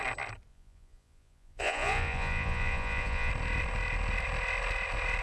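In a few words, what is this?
electric motor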